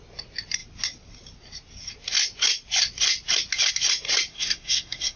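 Hands twisting the front barrel of a Nikkor 35mm f/2 lens to screw it back on: a run of short, crisp scraping clicks at about three a second, from the threads and grip on the metal barrel, after a few faint clicks.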